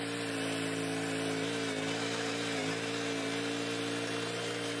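Riding lawn mower's small engine running at a steady speed, with a hiss over its hum; its pitch drops just at the end.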